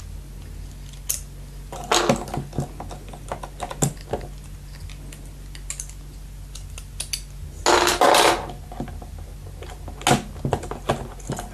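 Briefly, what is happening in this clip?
Plastic clicks and clatter of Topre keycaps being pulled off the keyboard with a wire keycap puller and handled: scattered sharp clicks.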